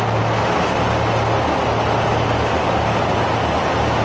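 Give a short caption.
Steady road traffic noise.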